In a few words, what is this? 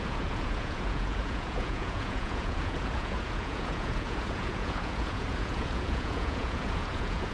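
stream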